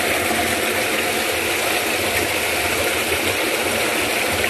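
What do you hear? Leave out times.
Water running steadily through a ditch, a continuous rushing flow.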